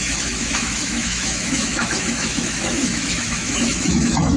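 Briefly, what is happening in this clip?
Kitchen faucet running into a stainless-steel sink, with the stream splashing over hands being washed.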